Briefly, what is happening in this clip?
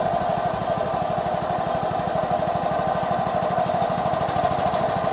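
Boat engine running steadily under way, a constant mechanical hum with an even rapid pulse.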